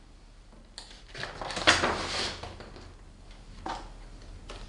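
Paper stick puppets being handled below a cardboard counter: a few light knocks and a longer rustle in the middle as one puppet is put down and another picked up.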